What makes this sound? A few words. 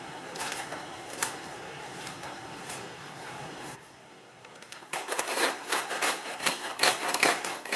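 bread crust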